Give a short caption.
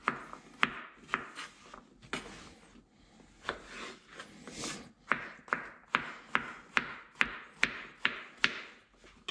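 Chef's knife chopping yellow squash into cubes on a plastic cutting board.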